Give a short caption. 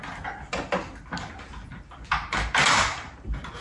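Two dogs' claws and noses knocking and sliding plastic treat-puzzle toys on a hardwood floor: scattered light clicks and taps.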